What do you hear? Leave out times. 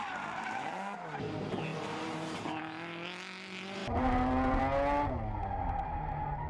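Rally car engines revving hard, pitch rising and falling with throttle, as the cars slide sideways through a corner with tyres squealing and skidding on the tarmac.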